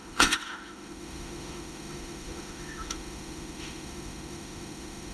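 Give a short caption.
Three shotgun shots in quick succession.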